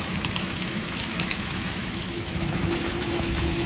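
N scale model trains running on the layout track: a steady crackling rattle of small wheels on the rails with scattered sharp clicks. A faint steady hum joins about halfway through.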